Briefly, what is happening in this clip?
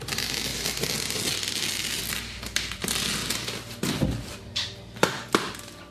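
Knife slitting the packing tape along the seam of a large cardboard carton.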